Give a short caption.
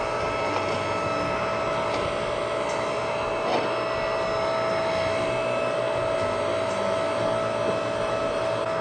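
Electric motor of a metal-straightening press running with a steady whine, with a few light metal clinks as an iron strap is set under the ram and pressed cold.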